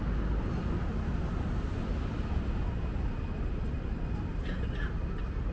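Busy city street ambience: a steady low rumble with the murmur of passers-by's voices, a little clearer about four and a half seconds in.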